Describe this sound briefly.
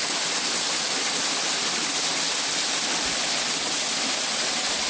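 Waterfall: a steady rush of falling water, unchanging throughout.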